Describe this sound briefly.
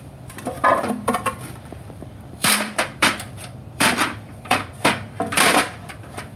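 A string of sharp knocks and clacks as a wooden board and hand tools are handled on an aluminium work stand, about a dozen in all.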